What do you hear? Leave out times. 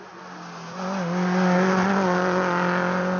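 Rally car engine at high revs under hard acceleration up a hill, growing louder as it approaches.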